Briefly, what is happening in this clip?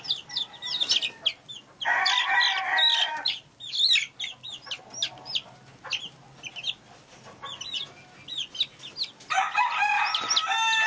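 Chicks cheeping rapidly and continuously.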